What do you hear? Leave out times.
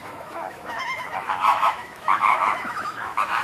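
A flamingo colony honking: many short, goose-like calls overlapping.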